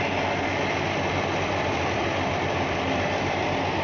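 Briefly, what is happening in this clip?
Tractor-driven wheat thresher running steadily while wheat is fed into it. Its churning mixes with the steady hum of the Massey Ferguson tractor's diesel engine that powers it.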